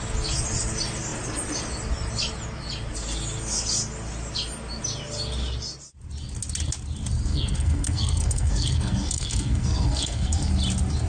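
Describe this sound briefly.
Small birds chirping throughout.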